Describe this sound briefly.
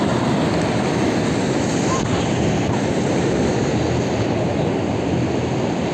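Surf on a sandy beach: small waves breaking and washing up the shore in a steady rush.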